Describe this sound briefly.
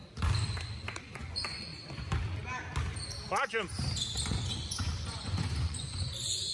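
Basketball game on a hardwood gym floor: a ball dribbling, short high squeaks of sneakers, and the voices of players and onlookers.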